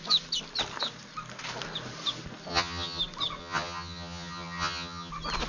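Newly hatched ducklings peeping: short, high-pitched peeps at about four a second that thin out to scattered peeps after about a second. A couple of sharp clicks sound near the middle.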